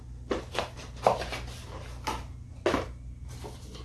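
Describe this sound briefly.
Hands handling a boxed product: scattered taps, clicks and rustles of cardboard packaging.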